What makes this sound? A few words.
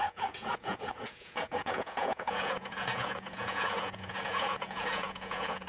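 file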